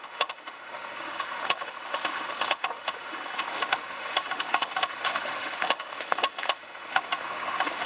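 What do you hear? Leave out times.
1991 BMW R100GS Paris-Dakar's air-cooled flat-twin boxer engine running at low speed off-road, with constant rattling and frequent sharp clicks and knocks as the bike jolts over rough ground.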